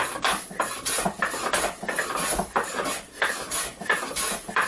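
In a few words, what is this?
hand plane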